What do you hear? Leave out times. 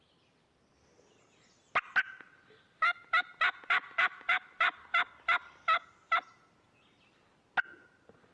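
Wild turkey yelping.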